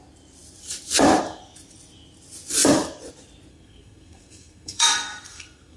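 A cleaver chopping through onion and striking a wooden chopping board: two slow cuts about a second and three seconds in. Near five seconds there is a sharper knock with a short ring.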